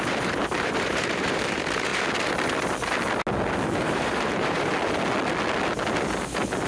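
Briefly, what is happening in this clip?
Wind buffeting the microphone over the rush of water along a moving boat's hull at sea, loud and steady.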